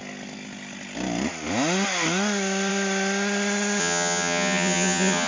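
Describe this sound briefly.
Two-stroke chainsaw switching between idle and full throttle while cutting branches and trunks of felled trees: four spells of high revs, the third broken into several short rev-ups, each falling back to idle.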